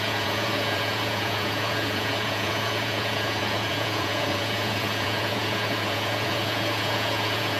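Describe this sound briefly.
Hyundai wheeled excavator's diesel engine running at steady revs while it digs, a constant low drone with no rise or fall in pitch.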